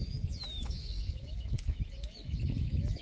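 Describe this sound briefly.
Birds chirping: repeated short, falling calls over a steady low rumble.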